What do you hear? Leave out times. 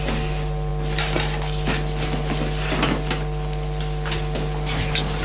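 A few light knocks and clatters of things being handled in a kitchen, scattered over a steady electrical hum.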